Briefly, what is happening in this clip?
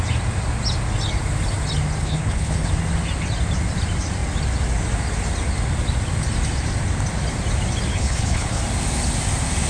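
Steady road traffic noise, a low rumble of cars passing, with short high bird chirps scattered over it.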